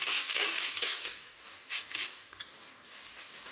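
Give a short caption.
Trigger spray bottle firing a rapid series of short sprays of cleaner onto a car's door panel.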